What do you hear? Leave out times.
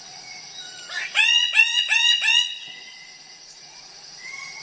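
Male birds-of-paradise giving loud, harsh display calls.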